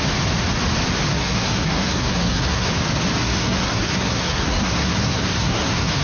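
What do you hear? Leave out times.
Steady rush of a flowing stream, an even hiss without pauses.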